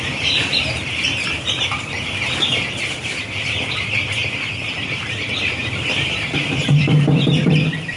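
Dense, continuous chorus of four-day-old broiler chicks peeping. About six and a half seconds in, a louder low-pitched sound cuts in for about a second.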